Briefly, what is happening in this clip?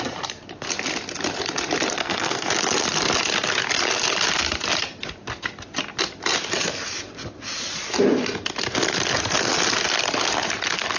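Parchment baking paper crinkling and rustling as it is pulled up and peeled away from a freshly baked chocolate loaf in its metal loaf tin.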